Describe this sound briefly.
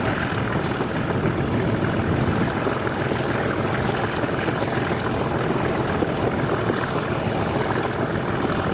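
Heritage diesel locomotive engine running steadily under power.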